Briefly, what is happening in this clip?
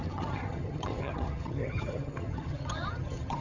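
Paddleball rally: a rubber ball cracking off solid paddles and the concrete wall, a dozen or so sharp hits at irregular intervals.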